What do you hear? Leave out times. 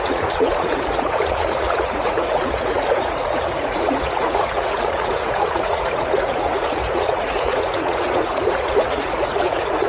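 Shallow river water running steadily over rocks and gravel.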